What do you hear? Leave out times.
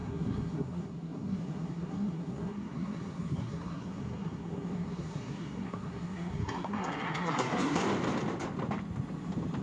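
JCB 3DX backhoe loader's diesel engine running steadily under hydraulic load.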